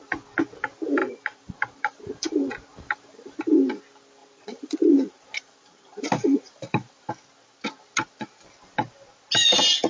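Rock pigeon cooing softly in a run of short low coos, mixed with quick sharp taps of its beak pecking seed on the table. Near the end comes a louder, higher-pitched chattering bird call.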